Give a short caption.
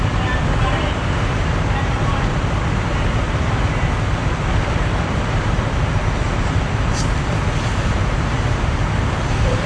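Steady low rumble and hiss of a fire truck's engine running, with faint voices in the distance.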